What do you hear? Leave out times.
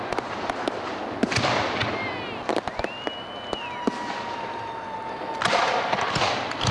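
Fireworks going off: a run of sharp bangs and crackling over a hiss.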